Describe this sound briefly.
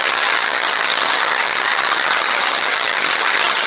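Audience applauding, breaking out suddenly and going on steadily.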